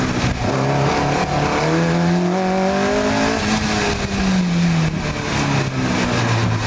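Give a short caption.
Onboard engine of a car-engined open-wheel track car at full pace.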